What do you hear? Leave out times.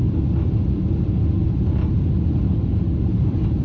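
Cabin noise of a Boeing 787-9 taking off, heard from a window seat over the wing: a loud, steady low rumble of the engines at takeoff power and the wheels rolling on the runway, carrying on into the climb. A few faint knocks sound over it.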